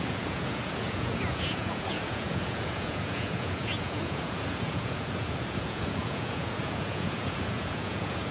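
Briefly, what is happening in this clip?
Water rushing steadily through the sluice of a lock gate and crashing into the lock chamber as the lock fills.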